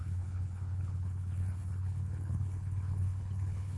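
A motor running steadily with a low, even hum that holds one pitch.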